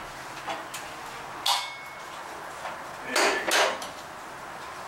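Sharp metallic clinks from work on a water heater's metal plumbing fittings: one about one and a half seconds in, then two close together around three and a half seconds in, over a faint steady hiss.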